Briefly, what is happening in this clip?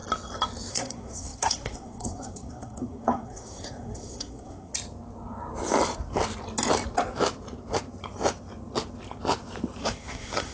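Person chewing and crunching mouthfuls of a Korean home meal of rice in clam soup with side dishes.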